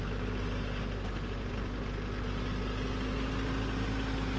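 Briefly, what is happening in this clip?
Diesel engine of a TYM compact tractor running steadily, with a thin whine over it that steps up in pitch a few times.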